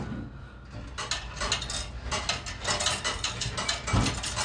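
Soda vending machine paying out change in quarters: a quick run of metallic clinks as the coins drop into its coin-return cup.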